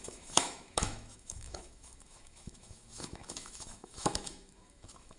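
Tarot cards being handled and shuffled by hand, with several sharp card snaps and slaps among softer rustling as cards are drawn and laid on the table.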